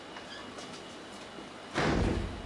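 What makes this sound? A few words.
impact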